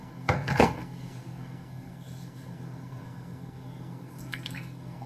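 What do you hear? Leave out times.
Pour-over coffee dripping into a glass beaker mug over a steady low hum.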